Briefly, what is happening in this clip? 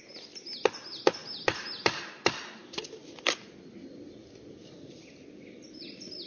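A knife blade chopping into a rotten conifer stump, quick strikes in three bursts, prying off sections of resin-soaked fatwood. A bird sings the same short falling phrase over and over between the bursts.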